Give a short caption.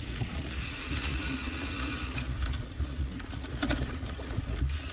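Wind buffeting the microphone of a camera riding along on a cyclocross bike at race pace, with rattles and knocks from the bike running over rough ground.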